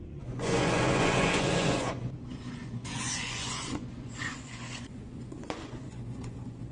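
Handling noises from hands-on craft work: a loud rasping, rubbing burst lasting about a second and a half, a shorter second burst, then quieter rustling with a single sharp click about five and a half seconds in.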